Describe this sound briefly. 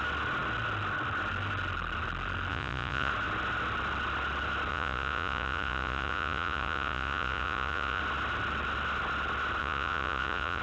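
Land Rover 4x4's engine running at low revs.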